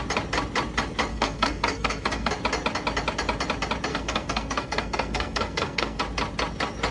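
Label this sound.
hydraulic breaker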